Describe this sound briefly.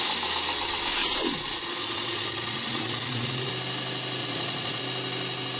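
Variable-speed knifemaking belt grinder (model 4.2) running free with a sanding belt: a steady whir and hiss of the belt over the motor's hum. The speed knob is being turned up, and the low hum shifts in pitch a couple of times.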